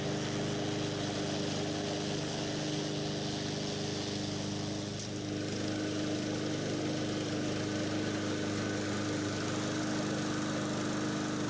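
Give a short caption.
Honda HRX217VKA walk-behind lawn mower's engine running steadily under load while cutting grass.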